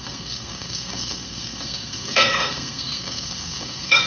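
Butter sizzling faintly in a skillet, with a spoon clinking sharply twice against a glass bowl, about two and a half and four seconds in.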